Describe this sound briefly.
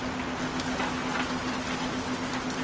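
Steady rain, an even hiss with scattered drop ticks, over a constant low tone that does not change.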